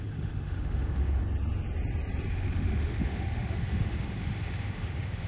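Steady low rumble of road and engine noise from a vehicle driving along a highway, heard from inside the moving vehicle.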